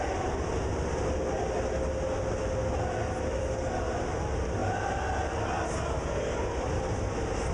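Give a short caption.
Live samba school parade sound: the bateria's drums making a dense, continuous low rumble, with many voices singing the samba-enredo over it.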